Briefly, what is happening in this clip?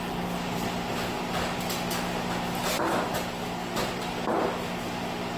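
Fan of a homemade ceiling-mounted air filtering unit running with a steady hum.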